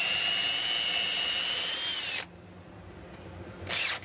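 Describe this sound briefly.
Makita 18V cordless drill boring a quarter-inch hole into a wooden stick.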